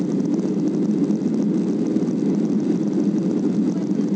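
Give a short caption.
Steady rumble of a jet airliner's cabin, heard from a window seat as the engines and airflow carry the plane up through its climb.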